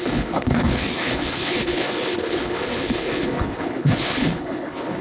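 A hand rubbing and sliding across a corrugated plastic (coroplast) body panel, making a dry, scratchy hiss. There is a light knock about a second in and another near four seconds.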